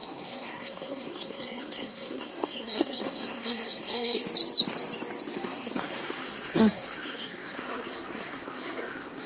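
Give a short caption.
Outdoor ambience with a steady high insect drone.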